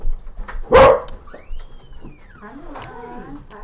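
A dog barks once, loudly, about a second in, then gives a high whine that rises and falls, followed by fainter background voices.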